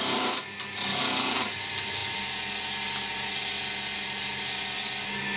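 Turning tool cutting a spinning pine blank on a wood lathe, rounding it down to a cylinder: two short cuts, then one longer continuous cut that stops sharply near the end, with the lathe's motor humming underneath.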